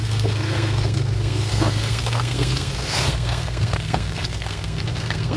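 Light clicks and rustling from a plastic radiator mounting bracket being handled and slid into place on the core support, with a few sharp clicks near the end, over a steady low hum.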